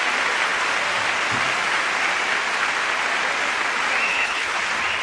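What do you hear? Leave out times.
Large concert audience applauding steadily.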